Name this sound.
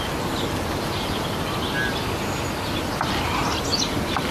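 bird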